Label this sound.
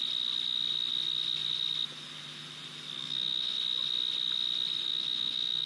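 insect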